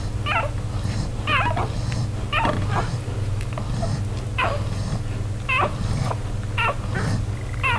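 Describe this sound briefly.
Newborn puppies squeaking and whimpering as they nurse.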